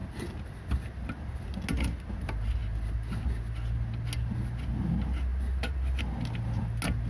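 Scattered small metallic clicks and ticks as a brake line fitting is fiddled by hand into the wheel cylinder of a rear drum brake, the sharpest click near the end. A faint low hum sits under them from about two and a half seconds in.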